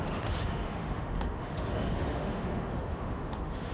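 Steady background noise, a low rumble with hiss above it, with a few faint clicks.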